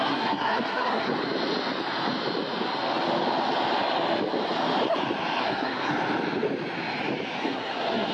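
Airbus A320neo's Pratt & Whitney geared turbofan engines running steadily at low taxi thrust as the airliner taxis, heard from a distance as an even jet rush. A single short sharp blip sounds about halfway through.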